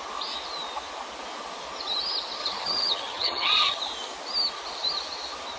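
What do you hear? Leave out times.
Bald eagle chicks peeping with short, high-pitched chirps in quick series while the adult feeds them in the nest.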